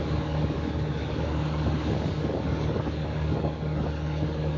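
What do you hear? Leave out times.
Outrigger boat's inboard engine running at a steady cruising drone while under way, with wind buffeting the microphone.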